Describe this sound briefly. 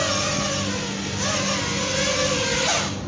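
5-inch racing quadcopter's 2300KV brushless motors whining faintly, their pitch wavering up and down with the throttle.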